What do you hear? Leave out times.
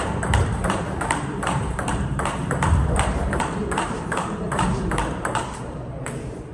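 Table tennis rally.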